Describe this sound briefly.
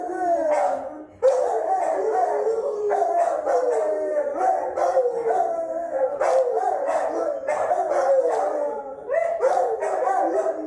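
Rottweilers howling and yelping together in a long run of wavering, rising and falling calls broken by short sharp barks.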